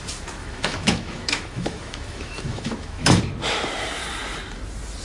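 A door being handled and shut: a few light clicks, then one loud knock about three seconds in.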